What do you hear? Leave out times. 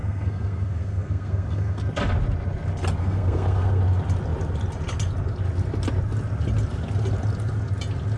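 Boat's outboard motor running at idle with a steady low hum, with a few sharp knocks and clicks on the hull and gear along the way.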